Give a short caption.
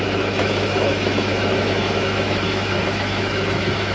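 N-scale model goods train rolling slowly along the track into the station, a faint steady running whir, with a steady low hum underneath.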